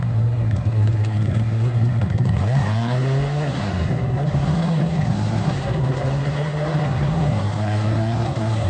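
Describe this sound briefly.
Off-road 4x4 truck engines revving hard, their pitch climbing and falling repeatedly as the throttle is worked.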